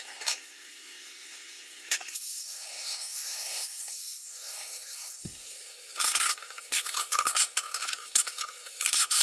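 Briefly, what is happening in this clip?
Cordless angle grinder cutting through a steel bolt clamped in a vise, throwing sparks.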